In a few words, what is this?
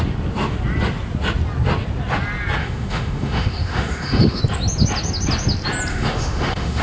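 steam locomotive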